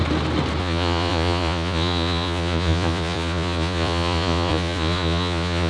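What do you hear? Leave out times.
Wet concrete pouring off a ready-mix truck's chute into a wheelbarrow, a steady gritty rush without pauses, over the low steady hum of the truck's engine.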